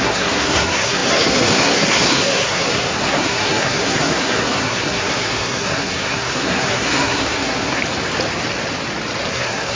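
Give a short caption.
Ocean surf washing over and around dark shoreline rocks.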